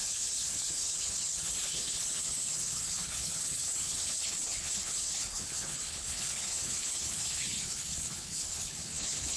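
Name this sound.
water hose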